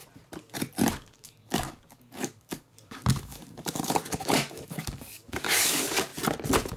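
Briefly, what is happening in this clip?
Cardboard shipping case being opened: packing tape slit and torn and the flaps pulled back.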